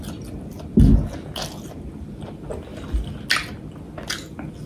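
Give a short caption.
Close-miked eating of fried pork chop: biting and chewing the fried coating, with wet mouth sounds and lip smacking as small scattered clicks.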